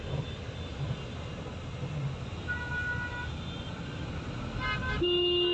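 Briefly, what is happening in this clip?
Busy road traffic with vehicle horns honking over steady engine and road noise.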